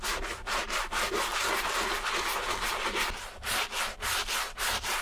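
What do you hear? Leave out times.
A wooden-handled brush scrubbing soapy lather into the leather of a Red Wing boot in quick back-and-forth strokes.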